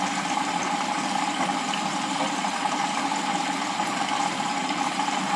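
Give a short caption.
Bosch Home Professional WAY32742 washing machine letting water in.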